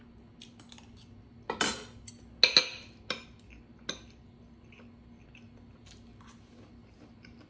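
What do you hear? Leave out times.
A person chewing food with soft, irregular mouth clicks.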